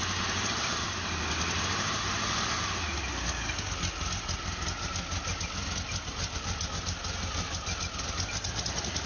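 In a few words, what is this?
car engine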